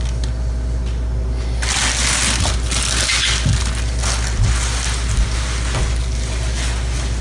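Plastic packaging crinkling and rustling as it is handled, loudest from about one and a half to three and a half seconds in, followed by a few light knocks.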